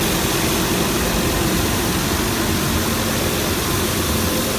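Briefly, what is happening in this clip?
Johnston compact street sweeper running with its gutter brooms down on the pavement: a steady engine drone under a loud hiss.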